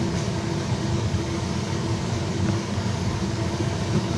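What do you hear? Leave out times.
Stir-fry of pork and celery sizzling in a metal wok over a steady hum.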